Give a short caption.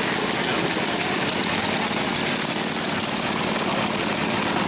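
Scale-model gas engines running steadily, a dense continuous mechanical din with no pauses.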